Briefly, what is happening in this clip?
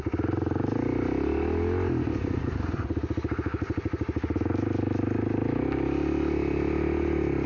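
Kawasaki KLX300's single-cylinder four-stroke engine running on a dirt-bike trail ride as the throttle is worked.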